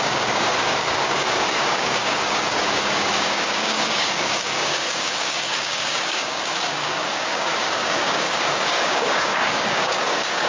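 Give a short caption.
Wood chips pouring from an overhead loading chute into a chip trailer: a steady rushing hiss.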